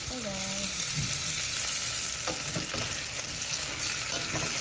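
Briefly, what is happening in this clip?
Pork pieces and sliced onion sizzling as they sear in a stainless steel pot, stirred with a wooden spoon that scrapes and knocks against the pot now and then.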